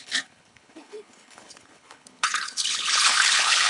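Water poured from a vessel into an empty aluminium pot, starting suddenly about two and a half seconds in and running steadily. A couple of light knocks come just before it, near the start.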